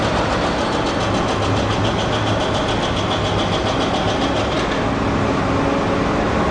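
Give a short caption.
Diesel engine noise of heavy construction machinery, chiefly a Liebherr R962 crawler excavator working as it digs and swings its bucket. The noise is steady and loud, with a low hum that comes and goes.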